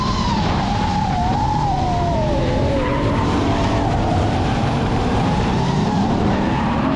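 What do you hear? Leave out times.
Several drift cars in a tandem line, their engines revving up and down over one another while the tires squeal and skid through the slide.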